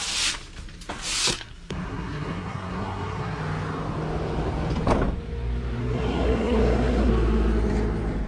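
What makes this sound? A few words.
van engine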